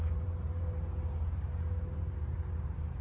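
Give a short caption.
Roadside traffic: a steady low vehicle hum.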